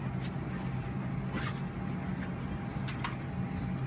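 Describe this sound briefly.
Steady low hum inside a parked Airbus A320's cabin at the gate, with scattered clicks and knocks.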